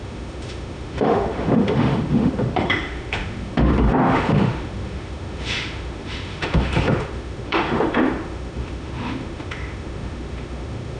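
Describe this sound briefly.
Scattered knocks, clunks and rustles of kitchen items being picked up and set down on a countertop.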